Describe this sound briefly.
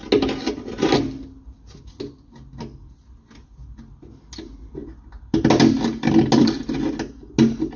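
Hand deburring tool scraping the edges of freshly drilled holes in an aluminium racing seat shell.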